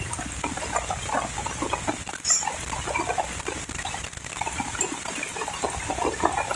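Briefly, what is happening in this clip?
Steady rain falling on a canal and wet vegetation, with many short, overlapping animal calls throughout and a steady high hiss.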